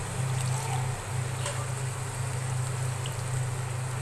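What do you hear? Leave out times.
Water just added to a hot pan of chicken and dal, hissing and trickling steadily over a steady low hum, with a few faint clicks.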